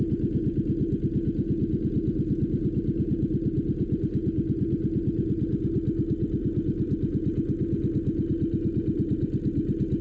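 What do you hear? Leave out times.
Small boat engine running steadily while trolling, with a rapid, even putter.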